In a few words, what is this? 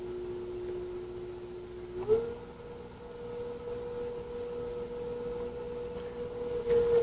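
potter's wheel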